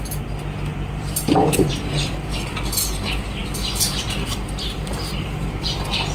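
Rope rustling and sliding over wooden poles as a lashing is tied, with small clicks and scrapes throughout and one louder knock about one and a half seconds in, over a steady low hum.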